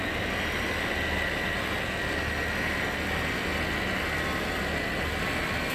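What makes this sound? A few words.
caulking gun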